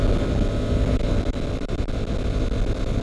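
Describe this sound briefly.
Honda NC750X parallel-twin engine running steadily while riding, its pitch drifting slowly with small speed changes, under a heavy rumble of wind on the microphone.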